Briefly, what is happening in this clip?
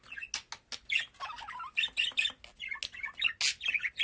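Budgerigar warbling: a long run of rapid chattering chirps, squeaks and clicks, broken by a few brief pauses.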